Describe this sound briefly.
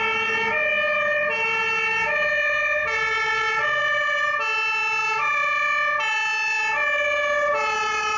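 Fire engine's German two-tone warning horn (Martinhorn) sounding its alternating high-low signal, with a steady high tone alongside.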